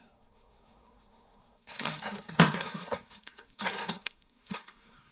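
Wood fire crackling in a steel fire pit, with loud bouts of knocking and scraping, loudest about two and a half seconds in, as the burning wood is poked and shifted with a stick.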